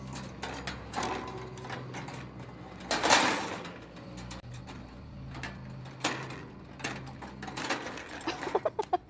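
A small wire bird cage rattling and clicking as its wire lid is handled and shut on a rainbow lorikeet, over a steady low hum. A louder rustle comes about three seconds in.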